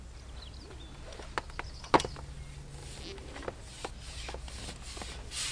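A long carbon fishing pole being handled and shipped back: a few light knocks, then a run of short rasping sweeps about twice a second as the sections slide back.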